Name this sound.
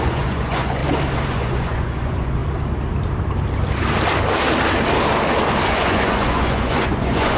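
waves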